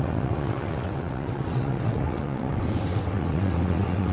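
Car interior road noise while driving: a steady low engine hum with tyre and wind noise, and a brief hiss about three seconds in.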